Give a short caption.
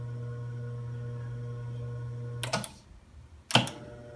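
Otari MX-5050 reel-to-reel tape deck.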